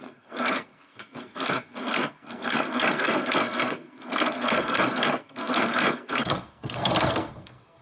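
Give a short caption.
Hand-crank cobbler's patch sewing machine stitching as its handwheel is turned, the needle clattering in a run of quick strokes.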